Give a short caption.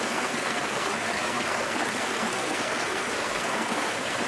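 Stream water running steadily, an even rushing and trickling with no breaks.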